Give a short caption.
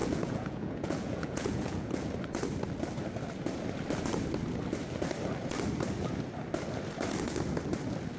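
Many aerial fireworks going off at once: a dense, irregular string of sharp bangs and crackles with no break.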